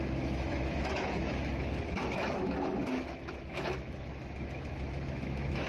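Mini excavator's diesel engine running steadily while the machine slews and moves its boom, with a handful of sharp metallic clanks from the moving arm and bucket.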